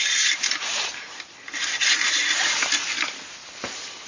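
Metal engine oil dipstick of a Volvo S60 sliding back down its tube, a hissing scrape in two stretches with a few light clicks.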